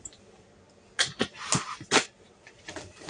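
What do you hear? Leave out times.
Bags and clothes being rummaged through on a wardrobe shelf.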